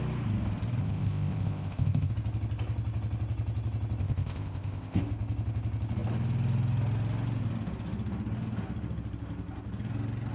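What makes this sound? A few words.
ATV engine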